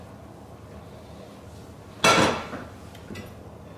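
Metal cooking pot set down with a single sharp clank about two seconds in, ringing briefly as it fades; a few faint clicks follow.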